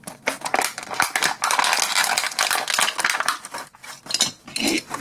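Clear plastic blister packaging crinkling and crackling as it is pulled open and handled, with light clicks and knocks of plastic Mega Bloks pieces.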